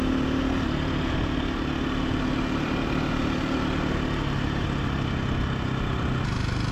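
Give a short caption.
KTM 520 dirt bike's single-cylinder four-stroke engine running under way, its note shifting up and down several times.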